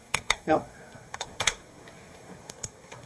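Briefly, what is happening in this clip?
Typing on a desktop computer keyboard.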